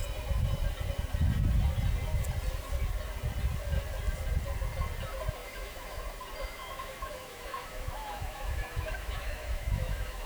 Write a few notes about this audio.
Am 12. August 2009 auf ca. 1500 Meter über NN, nahe der österreichischen Grenze, gegen 20:00 Uhr: Ein bevorstehendes Gewitter zwingt die Alpbetreiber, ihre Hirtenburschen loszuschicken, um die Rinder von einer höhergelegenen Alm auf eine tiefergelegene zu treiben. Bei genauem Hinhören hört man leise die Rufe der Hirtenburschen, die damit die Kühe antreiben. Am Vortag war bereits ein Rindvieh bei schlechten Witterungsbdingungen auf die östereichische Seite abgestürzt. Solche Unfälle passieren nicht selten, bedeuten aber immer einen gewissen wirtschaftlichen Schaden für die Betreiber einer solchen Alpe.